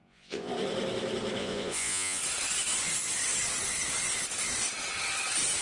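A bandsaw starts up about half a second in and runs with a hum. From about one and a half seconds in, its blade cuts through a strip of aluminum with a steady, high-pitched hiss.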